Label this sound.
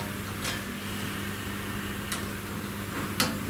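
screwdriver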